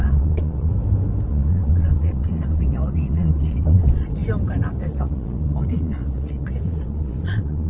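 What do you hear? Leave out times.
Road noise inside a moving car's cabin: a steady low rumble of tyres and engine at highway speed.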